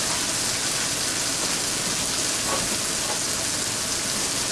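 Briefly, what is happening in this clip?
Sausage patties frying in a pan, sizzling steadily.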